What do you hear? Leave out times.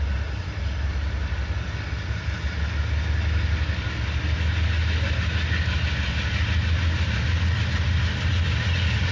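Diesel freight locomotive approaching, its engine rumble growing steadily louder.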